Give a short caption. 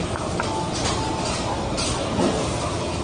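Noodles sizzling and steaming on a hot teppanyaki steel griddle over a steady low rumble.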